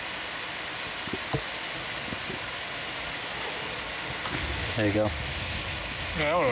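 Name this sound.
room tone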